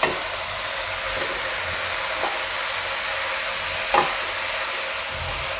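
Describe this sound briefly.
Chopped spinach sizzling in hot oil and ghee in a kadai while being stirred with a spatula.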